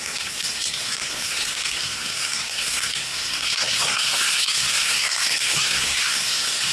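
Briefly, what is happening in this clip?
Mixed vegetables (carrots, baby corn, green beans) stir-frying in hot oil in a non-stick wok.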